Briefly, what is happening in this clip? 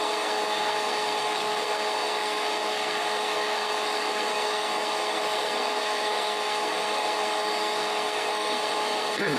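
Steady room hum from running equipment, with several constant whining tones, broken only by a few faint scattered clicks.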